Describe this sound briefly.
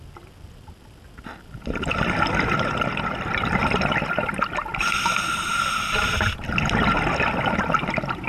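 Scuba diver breathing underwater through a regulator.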